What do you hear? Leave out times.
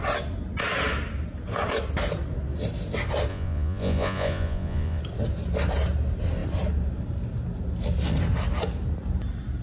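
A chef's knife slicing cooked pork on a wooden cutting board: short runs of strokes through the meat, each ending in a tap of the blade on the board, with pauses between runs. A steady low hum lies underneath.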